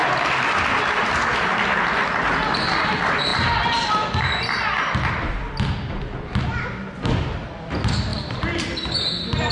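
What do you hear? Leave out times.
Gym crowd noise at a youth basketball game: many voices of spectators shouting.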